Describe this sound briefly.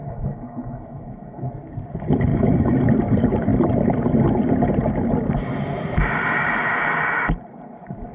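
A scuba diver's own breathing through a demand regulator.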